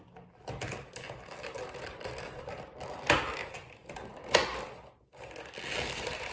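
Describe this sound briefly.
Clear plastic packaging rustling and crinkling as a vinyl figure is worked back into its box, with three sharp plastic clicks along the way.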